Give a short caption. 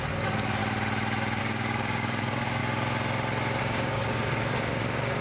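Triumph Speed Twin 900's parallel-twin engine running while the motorcycle is ridden along the road. The engine note climbs gradually and dips and picks up again several times as the throttle is eased and reopened.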